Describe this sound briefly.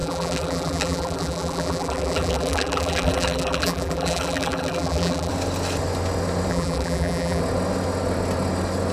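Diesel engine of a John Deere 333G compact track loader running steadily under load while its hydraulic Reist RotoRake power rake churns through soil and stones, with gritty rattling and scraping.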